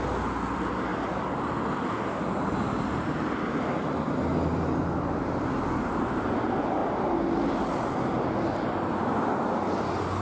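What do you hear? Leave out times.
Steady road traffic noise of cars driving.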